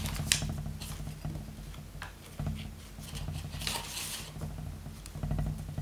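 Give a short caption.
Elephant hide paper rustling as a long strip is folded by hand and its creases pressed flat, in short, irregular crinkles and scrapes.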